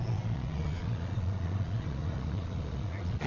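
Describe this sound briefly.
Steady engine drone and road noise heard from inside a Freightliner Cascadia semi-truck cab while driving a snow-covered highway.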